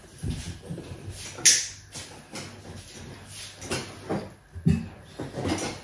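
Scattered light clicks and taps of tableware, cutlery and plates on a table during a meal, with one sharper click about one and a half seconds in.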